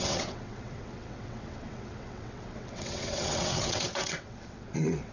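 Industrial single-needle sewing machine stitching a trouser waistband: a brief run at the start, then a longer run about two and a half seconds in that grows louder before stopping. A short thud follows about four and a half seconds in.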